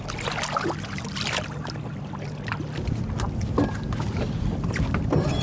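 Fishing boat trolling on open water: a low steady motor hum under water noise, with scattered knocks and splashes. One sharp knock about three and a half seconds in.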